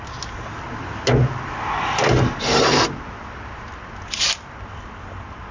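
Hand tools and metal parts being handled while unbolting a van's bonnet hinge: a sharp knock about a second in, then two short rough scrapes and, later, a brief rasp.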